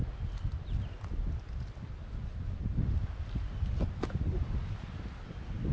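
Wind buffeting the microphone as a low, uneven rumble, with footsteps through grass and dry leaves and a few light ticks, one sharper click about four seconds in.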